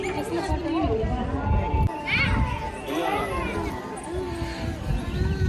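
Background voices of people talking, with a brief high rising call about two seconds in and a held voiced tone near the end.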